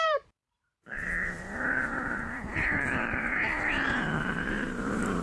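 A short pitched tone at the very start, then a cat's long, drawn-out growling yowl that swells a few times and slowly sinks in pitch: a threat call from a cat squaring off against another cat.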